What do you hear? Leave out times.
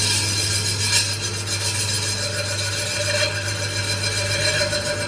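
Metal lathe turning an alloy wheel while the cutting tool skims its rim: a steady motor hum under a continuous scraping cut.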